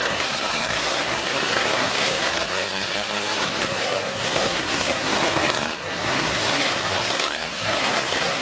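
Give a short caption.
Many demolition-derby pickup truck engines revving hard together, with occasional bangs of the trucks crashing into each other.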